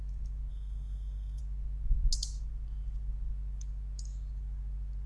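Computer keyboard keys clicking a few times at an unhurried pace, with one louder keystroke about two seconds in, over a steady low electrical hum.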